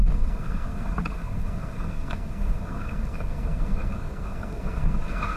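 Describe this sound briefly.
Choppy water lapping and splashing against the plastic hull of a Pungo 140 kayak, picked up through the bow deck, with about seven sharp thumps at irregular intervals as waves slap the bow.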